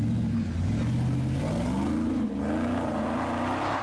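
Ford F-150 pickup's engine revving as it accelerates away. Its pitch climbs, drops briefly about halfway through, then climbs again.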